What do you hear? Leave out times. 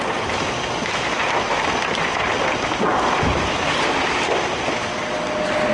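Baler infeed conveyor running while sheets of poly-coated waste paper rustle and tumble off it into the baler hopper, a loud steady clatter.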